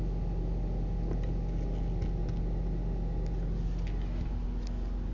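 A steady low hum with a few faint, sharp ticks and scrapes scattered through it.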